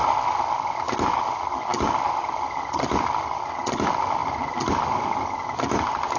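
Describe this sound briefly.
Miniature single-cylinder four-stroke petrol model engine running very slowly.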